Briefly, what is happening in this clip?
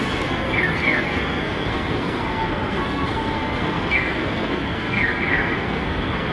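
City street traffic running steadily, with a Japanese pedestrian-crossing audible signal chirping over it.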